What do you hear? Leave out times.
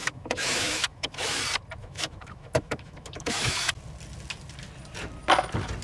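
Cordless drill-driver backing screws out of wooden siding boards in several short bursts.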